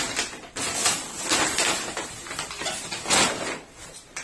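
Clothes and bags rustling as they are handled and packed into a travel bag, with a sharp knock about three and a half seconds in.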